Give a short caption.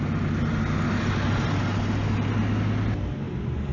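Car engine and road noise heard from inside the cabin while driving steadily, the engine note shifting a few times.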